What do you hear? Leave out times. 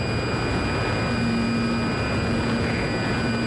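RC model plane's motor and propeller, recorded by a phone strapped to the airframe.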